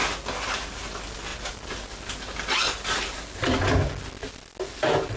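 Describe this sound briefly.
Cloth rustling and hollow knocks as a bundled object is pushed into the drum of a front-loading washing machine.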